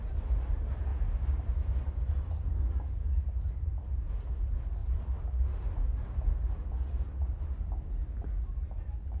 cologne, main station, hall
recorded june 6, 2008.- project: "hasenbrot - a private sound diary"